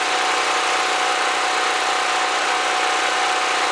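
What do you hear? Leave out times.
Portable generator engine running loudly and steadily, with a constant hum and a steady whine.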